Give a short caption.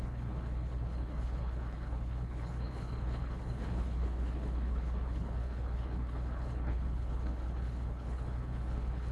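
Steady low drone of a loaded inland cargo ship's diesel engine running under way, heard from the wheelhouse.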